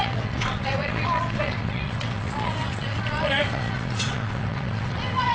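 Spectators and players shouting and calling out across a softball field, with a few sharp knocks and a steady low hum underneath.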